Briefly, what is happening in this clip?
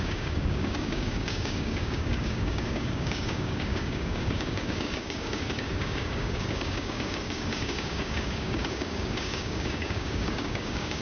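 Intermodal freight train's container and trailer cars rolling past at speed: a steady, loud rumble of steel wheels on rail, with a continual run of clicks from the wheels over the rail.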